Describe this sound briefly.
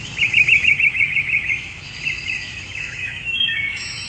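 Birds chirping.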